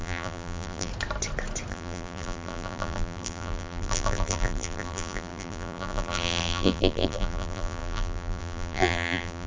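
Close-up, irregular crackling and scratching of a peacock feather brushed over the microphone in a tickling motion, with a couple of short breathy sounds near the end.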